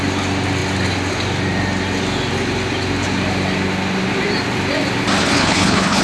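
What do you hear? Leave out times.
A steady low mechanical hum over outdoor street noise.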